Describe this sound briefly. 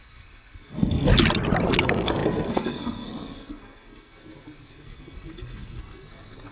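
Scuba regulator breathing underwater.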